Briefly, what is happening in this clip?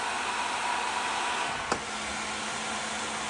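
Hot-air heat gun with a narrow reducer nozzle blowing steadily as it welds a composite plastic strip.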